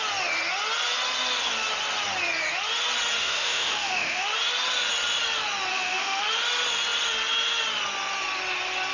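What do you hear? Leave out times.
Makita electric chainsaw with a Champion chain, freshly sharpened with an angle grinder, cutting through a wet birch log.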